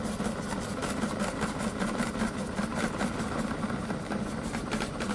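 Yamamoto Denki MICHIBA KITCHEN PRODUCT food processor running with its julienne blade: a steady motor hum under a dense rattle of cutting as a daikon pushed down the feed chute is shredded into thin strips.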